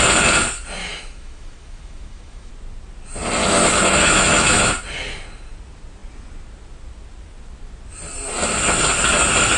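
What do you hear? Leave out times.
A person snoring loudly.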